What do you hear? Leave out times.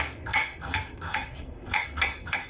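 Kitchen knife slicing shallots thinly on a cutting board.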